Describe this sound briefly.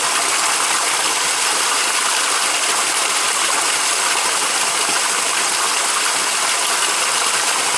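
Mountain creek water pouring over a small waterfall and splashing steadily into a rock pool.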